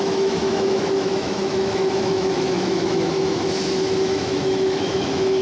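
Merseyrail Class 507 electric multiple unit running into an underground platform: a loud, steady rumble of wheels on rail with a steady hum, echoing in the tunnel station.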